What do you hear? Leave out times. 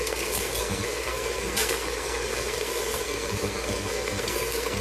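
Chopped onions and meat sizzling as they fry in a steel pot, stirred now and then with a wooden spoon. The steady sizzle carries a few light clicks.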